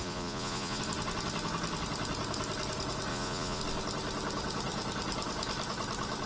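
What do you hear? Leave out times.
Small scratch-built V-twin model steam engine with 8 × 10 mm cylinders running steadily on steam: a faint, fast, even mechanical beat.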